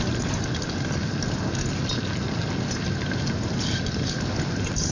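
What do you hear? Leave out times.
Washed, still-wet rice dropping from a metal colander into hot melted butter and oil in a pot, sizzling faintly, with a few light ticks and scrapes as a spatula pushes the grains out.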